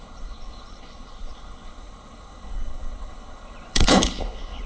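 One shot from a .22 Evanix Viper semi-auto PCP air pistol fitted with a moderator, a single sharp report about four seconds in with a brief tail.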